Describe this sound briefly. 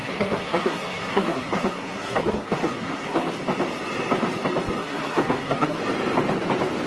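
Freight train of flat wagons and tank wagons rolling past, its wheels clattering steadily over the rail joints.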